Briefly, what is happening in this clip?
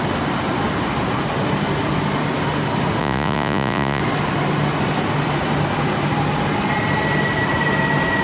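E6/E5 Shinkansen set at the platform, starting to pull away. Its traction motors give a whine that rises slowly in pitch over a steady electrical hum.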